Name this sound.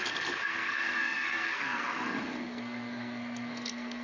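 milling machine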